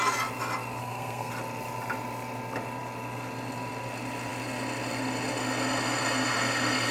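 Drill press motor running steadily, with a clack just after the start as a steel piece is set on the table. From about halfway the freshly resharpened twist bit starts cutting into mild steel, and the sound grows gradually louder and brighter; the bit cuts very nicely.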